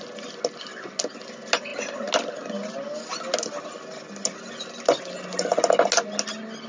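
Wooden rolling pin rolling dough out flat on a countertop: a low rolling rumble with irregular clicks and knocks as the pin moves back and forth, busiest about five and a half seconds in and again near the end.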